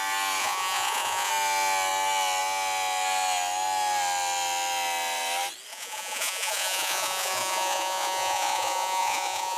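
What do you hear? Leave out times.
Angle grinder with a thin cutting disc cutting through thermoformed acrylic sheet, trimming the excess flange from a formed letter. The motor's whine wavers up and down in pitch as the disc bites into the plastic, and the sound breaks off briefly several times.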